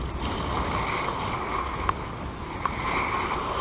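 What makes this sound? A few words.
wind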